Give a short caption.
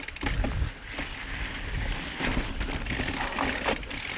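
Mountain bike riding over a dirt and rock singletrack.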